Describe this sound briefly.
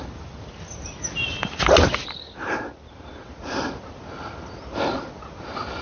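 A golf ball struck off the tee with an 8 iron.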